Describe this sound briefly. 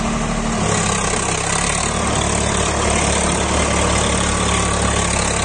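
Swaraj 744 FE tractor's three-cylinder diesel engine running steadily under heavy load, hauling a trolley piled with soil.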